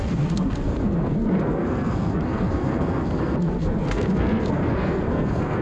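Mountain bike descending a packed-dirt trail at speed: a steady low rush of wind on the microphone and knobby tyres rolling over dirt, with a few sharp clicks and rattles from the bike over bumps.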